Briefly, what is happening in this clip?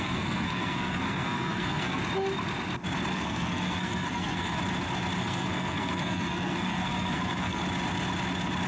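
BR Class 50 diesel locomotive's English Electric engine idling.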